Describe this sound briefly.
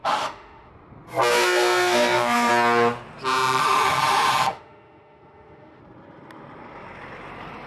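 Truck air horn sounding three blasts.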